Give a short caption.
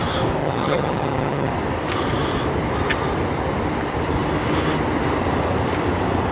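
Steady street traffic noise outdoors.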